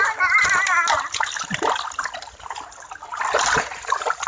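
Hands groping for catfish through watery mud, making wet sloshing, dribbling and squelching sounds with scattered small splashes. A brief high-pitched voice calls out at the very start.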